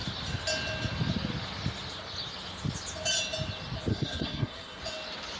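Fighting bulls moving about a stony pen: scattered low thuds, with two short clinks, one about half a second in and one about three seconds in.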